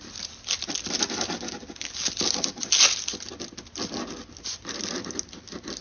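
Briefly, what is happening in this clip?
Ballpoint pen writing on thin paper: faint, scratchy strokes in short uneven runs, with light rustling of the sheet.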